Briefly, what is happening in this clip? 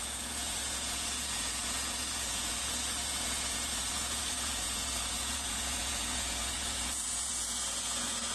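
Electric belt grinder running steadily, with short swells of louder sanding noise as a wooden piece is pressed to the belt.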